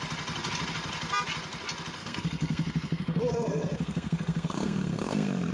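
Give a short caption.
Bajaj Pulsar NS200 single-cylinder engine idling.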